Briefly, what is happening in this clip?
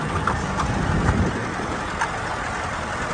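Open 4x4 vehicle driving over sand dunes.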